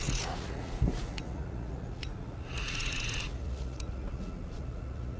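Spinning reel cranked in short spurts against a hooked fish, its gears whirring briefly at the start and again about three seconds in. A single low thump comes about a second in.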